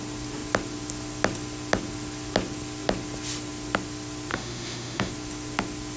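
A stylus tip tapping on a tablet's glass screen, about a dozen sharp taps roughly half a second apart as electron dots are drawn one by one, over a faint steady hum.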